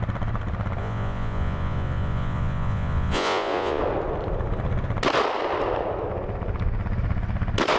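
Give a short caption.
Three shotgun shots fired at a ptarmigan.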